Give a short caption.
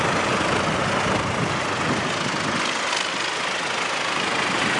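A line of tractors driving slowly past one after another, their engines running steadily.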